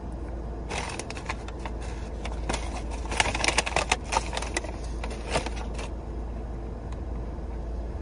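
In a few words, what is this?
paper bag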